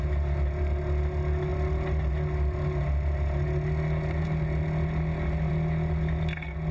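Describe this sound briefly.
Side-by-side UTV's engine running steadily as it drives along a dirt trail, heard from inside the open cab as a loud, even, deep drone.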